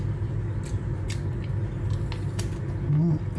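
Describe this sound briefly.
Close-up eating sounds: crunchy bites and chewing of fried shrimp tempura and a long green chili, with many short wet mouth clicks over a steady low hum.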